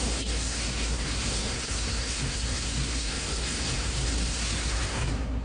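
Water running steadily from a kitchen tap, shut off about five seconds in.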